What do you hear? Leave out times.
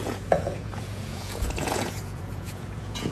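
A person sipping red wine from a stemmed wine glass, with soft sucking and swallowing noises.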